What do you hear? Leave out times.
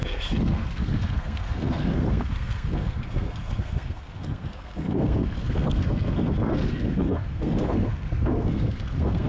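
Strong wind buffeting the microphone, rising and falling in gusts, with choppy water slapping against a kayak's hull in short splashes.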